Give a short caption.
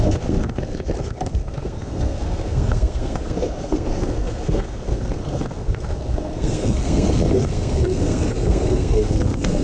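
Wind buffeting the microphone of a camera riding along on a mountain bike, with scattered knocks and rattles over rough ground.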